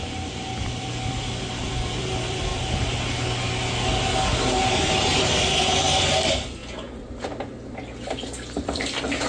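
Water rushing steadily from a water-change pump and hose setup, growing louder over about seven seconds and then cutting off suddenly, followed by faint clicks of handling.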